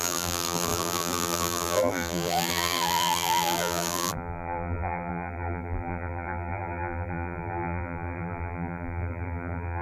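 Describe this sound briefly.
Small electric motors and geared drivetrains of radio-controlled crawler trucks whirring as they climb loose dirt, broken by edit cuts.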